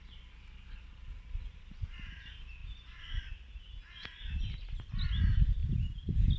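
Woodland birds calling: two striped calls, about three seconds apart, and small chirps near the end. From about four and a half seconds in, low, irregular thudding footsteps on the woodland floor become the loudest sound.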